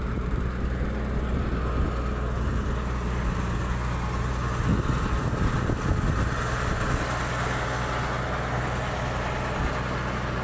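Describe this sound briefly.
Excavator diesel engine running steadily, with a few short knocks from the machine now and then.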